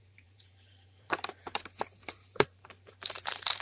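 Foil blind bag being torn open and crinkled by hand: scattered sharp crackles begin about a second in and grow denser near the end.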